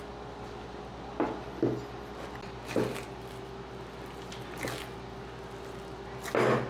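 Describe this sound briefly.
Hands kneading soft wheat-flour and milk dough in a glass bowl, pressing and pushing it against the glass.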